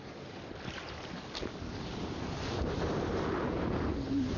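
Ocean surf: a wave breaking and rushing, swelling from about half a second in to its loudest near the end, with gusts of wind buffeting the microphone.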